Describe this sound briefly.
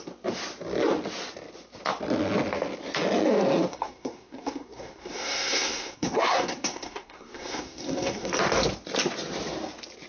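Clothes and fabric rustling as a hard-shell suitcase is packed, with irregular rustles and sharp knocks from its plastic shell as the lid is pressed shut and the case is handled.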